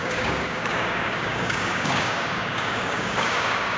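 Steady hubbub of a game in a large hall, with a few scattered thumps.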